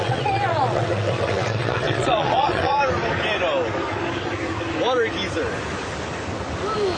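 Rushing water around a round raft on a whitewater rapids ride, a steady noisy wash, with riders' short wordless whoops and laughs every second or two.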